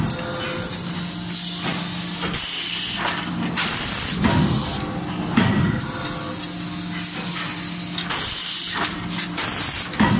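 CNC die forging hammer working hot steel: several sharp blows at uneven intervals over a constant hiss of air and a steady low machine hum.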